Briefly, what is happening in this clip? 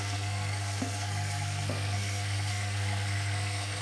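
Vibratory bowl feeder running with a steady low hum, a 400 mm bowl loaded with M8 automotive clip nuts that rattle and clink continuously as they shake along the spiral track, with occasional sharper clicks as single nuts knock against the tooling.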